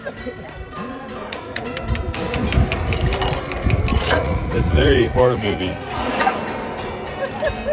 Soundscapes > Nature
Harp heart removal 01/11/2025
Harp heart removal from piano , my 50th birthday